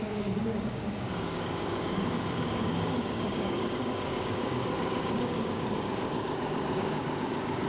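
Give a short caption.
Simulated diesel truck engines from the sound modules of 1:14-scale RC model trucks, idling and running steadily, several overlapping.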